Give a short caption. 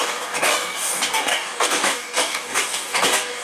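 GO Transit bilevel passenger coaches rolling past close by, their steel wheels clicking rapidly and unevenly over rail joints, with a thin steady wheel squeal underneath.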